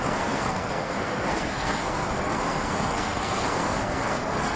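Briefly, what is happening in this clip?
Onboard audio from an RC sport plane in flight.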